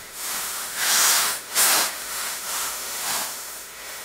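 A person's soft breath close to the microphone: a run of short breathy puffs with gaps between them.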